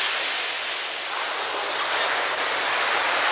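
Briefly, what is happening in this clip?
Small waves breaking on a beach and washing up the shore.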